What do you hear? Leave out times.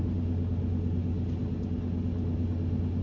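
Car cruising along a highway, heard from inside the cabin: a steady low rumble of engine and road noise.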